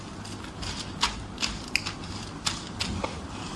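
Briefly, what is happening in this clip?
Small scissors snipping magazine paper into little pieces.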